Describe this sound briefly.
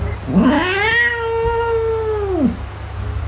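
A domestic cat meowing over and over.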